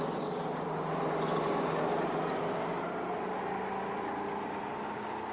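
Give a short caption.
Go-karts running on a track, the drone of their motors rising and falling in pitch as they speed up and slow down.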